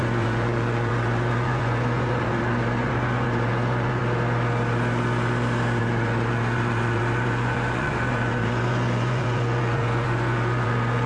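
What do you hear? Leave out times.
Toro Grandstand stand-on mower's engine running steadily at a constant high speed while mowing grass.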